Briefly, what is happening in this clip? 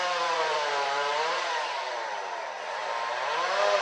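Chainsaw revving up and dropping back several times.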